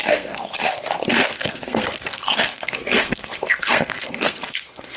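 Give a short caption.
Close-miked chewing of spicy noodles and Hot Cheetos, with irregular wet crunches and mouth clicks.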